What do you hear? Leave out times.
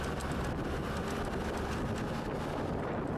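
Steady engine and road rumble of a moving vehicle, heard from on board, with wind noise on the microphone and light rattles.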